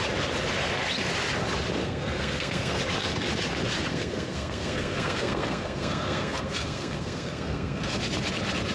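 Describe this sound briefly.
Scattered rustling and light knocks.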